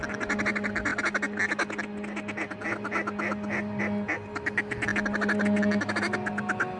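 A duck call blown in quick runs of loud mallard-style quacks, over a steady low drone.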